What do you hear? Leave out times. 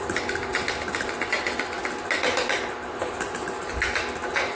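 Small metal strainer tapped with a metal utensil to sift activated charcoal powder onto wet soap.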